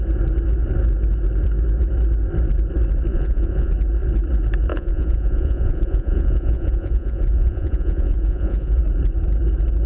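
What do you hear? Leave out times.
Steady wind rumble on the microphone of a handlebar-mounted camera on a moving road bike, mixed with road and tyre noise on asphalt.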